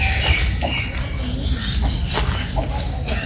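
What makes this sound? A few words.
chicken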